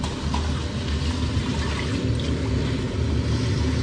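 Kitchen tap running water into a plastic container of basmati rice as the rice is rinsed by hand, with a few light knocks.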